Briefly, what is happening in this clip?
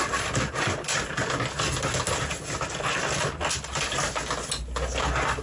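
Irregular rustling, scraping and short clicks of a cardboard toy box being handled and worked open by hand.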